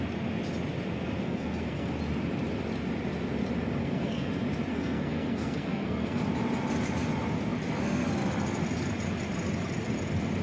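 Steady rumble of traffic and rail, with an electric commuter train approaching on the main line, growing slightly louder partway through.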